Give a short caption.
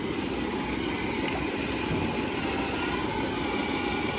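Milking parlour machinery running with a steady low hum and hiss while milking clusters are attached to the cows.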